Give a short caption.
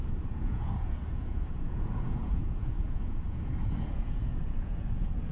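Steady low road rumble inside a car's cabin while driving at speed.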